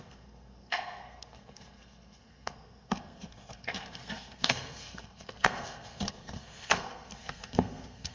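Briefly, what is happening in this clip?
A cardboard box being opened and unpacked: flaps pulled open and plastic wrapping rustling and crinkling.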